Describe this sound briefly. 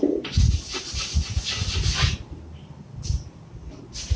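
Chalk writing on a blackboard: a run of short, scratchy strokes and light taps of the chalk.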